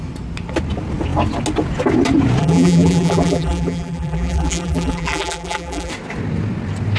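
Scattered metal clicks and clinks from hands and tools working on the motorcycle's tank and carburettor area, over a low, uneven rumble.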